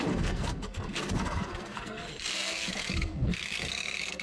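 Conventional saltwater fishing reel clicking and buzzing as a fish is fought on the line, with quick runs of ratchet-like ticks and stretches of hiss.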